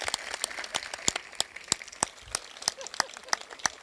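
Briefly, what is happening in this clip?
Light, scattered applause from a small crowd.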